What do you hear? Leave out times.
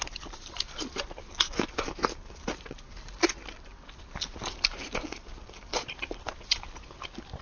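Close-up eating sounds of a person chewing and biting into food, with many irregular sharp clicks and smacks, some clusters louder than others.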